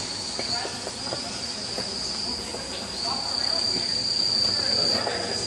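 A steady high-pitched insect trill that stops and starts, loudest a little after the middle, over a low background hum.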